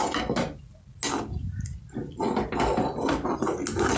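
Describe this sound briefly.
Thick egg curry gravy being stirred in a metal kadai.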